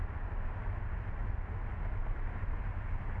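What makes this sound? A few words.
car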